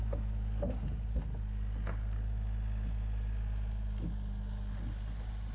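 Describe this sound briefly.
Bobcat compact tractor's engine running steadily, with scattered sharp snaps and cracks of twigs and branches breaking.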